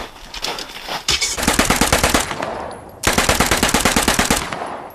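Two bursts of automatic machine-gun fire, roughly ten to twelve shots a second. The second burst is longer, and it dies away before the end.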